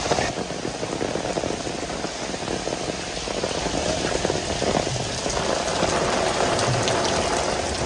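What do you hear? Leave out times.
Heavy tropical rain falling steadily, a dense even hiss of a downpour.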